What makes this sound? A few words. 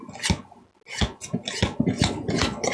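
trading cards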